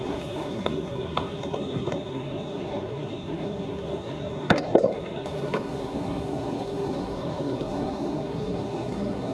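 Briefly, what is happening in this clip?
Butter melting and sizzling in a frying pan on a gas-canister camp stove, over the burner's steady hiss. A few sharp clicks stand out.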